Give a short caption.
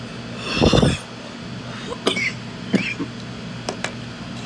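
A person coughs hard after inhaling cannabis smoke from a glass pipe.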